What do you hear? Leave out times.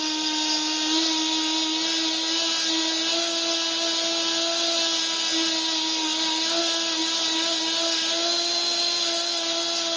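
High-speed multifunction grinder's motor running at a steady pitch, its blade pulverising dry beans into powder.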